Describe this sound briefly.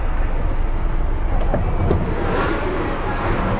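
Steady low hum of an idling bus.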